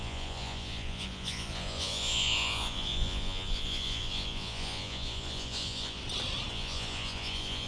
United States - Midway Atoll soundscape ...
Soundscape ... Sand Island ... Midway Atoll ... bird calls from laysan albatross ... bonin petrels ... white terns ... black noddy ... wind thru iron wood trees ... darkness has fallen and bonin petrels arrive in their thousands ... open lavalier mics on mini tripod ...